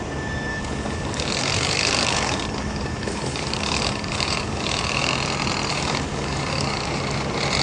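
Small RC crawler's electric motor and gearbox (Losi Mini Crawler motor and transmission) whining as it crawls through snow, coming and going in short spurts as the throttle is worked.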